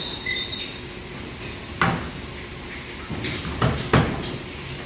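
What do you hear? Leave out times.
Kitchen prep knocks: slices of breaded chicken roll set down into a stainless steel pan.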